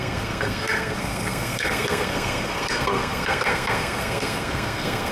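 Sharp metallic clicks and clinks of a wrench working the float-bowl nut of a carburetor, about ten irregular clicks spread over a few seconds.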